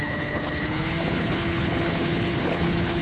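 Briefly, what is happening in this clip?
Electric pusher motor and propeller of an AXN Floater-Jet foam RC plane heard from its onboard camera.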